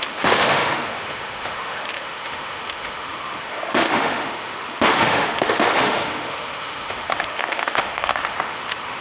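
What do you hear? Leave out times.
Aerial fireworks shells bursting: sharp bangs in groups of two or three, each trailing off in a crackling hiss, with runs of small crackling pops between them.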